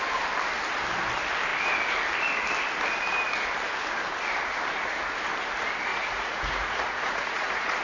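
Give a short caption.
Concert audience applauding.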